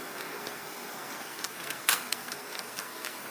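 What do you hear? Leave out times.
H0-scale model streetcars running on layout track: a steady running noise with a string of light irregular clicks as the wheels pass rail joints and crossings.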